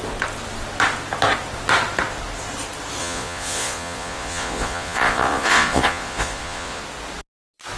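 Handling noise of a stitched leather harness piece with brass D-rings: short clicks and knocks as the rings tap against the cutting mat while the piece is turned over and set down, in two clusters of taps over a steady low hum.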